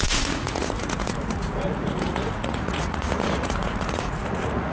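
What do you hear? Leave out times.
Tank-shaped novelty ground firework burning.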